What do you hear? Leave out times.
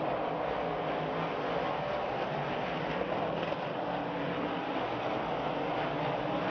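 A pack of 358 dirt modified race cars running on the track: many small-block V8 engines droning together, steady and loud with no break.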